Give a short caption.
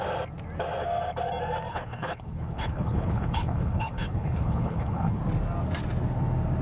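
Steady engine and road rumble inside a fire truck's cab while it drives.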